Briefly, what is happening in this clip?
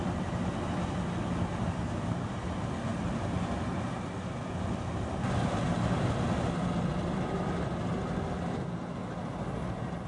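Claas Lexion 770 combine harvester running under load while cutting and threshing a grain crop: a steady mechanical drone with a thin high whine on top.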